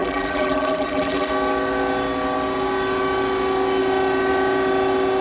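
A steady machine hum made of several held tones, from a powered-up Citizen L16 CNC Swiss-type lathe standing idle.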